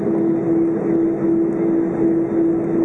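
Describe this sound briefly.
Airbus A320 cabin noise while taxiing: a steady engine hum with a strong, even tone through it.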